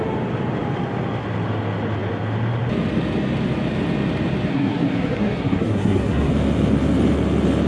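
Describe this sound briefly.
Heavy military vehicle engine, an amphibious assault vehicle's, running loudly with a steady low hum.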